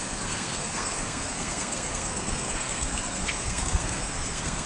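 Steady rain falling on a pond, an even hiss, with an insect chirping in a fast, even pulse of about five beats a second high above it.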